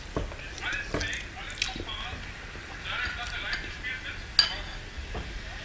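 Metal fork clinking against a glass bowl while spaghetti is being eaten, with a few short, sharp clinks scattered through.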